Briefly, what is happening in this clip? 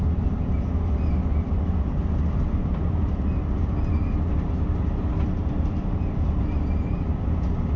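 Interior noise of a Scania L94UB single-deck bus under way, heard from the passenger cabin: a steady low diesel engine drone with road and tyre noise.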